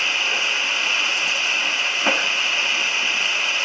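Steady hiss of shop background noise, with one short knock a little over two seconds in.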